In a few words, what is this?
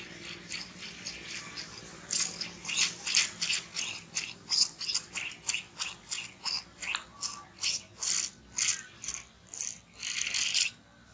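drinking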